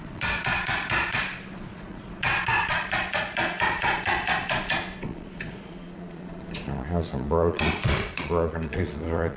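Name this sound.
hammer and chisel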